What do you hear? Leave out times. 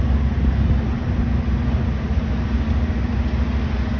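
Steady low rumble of city traffic.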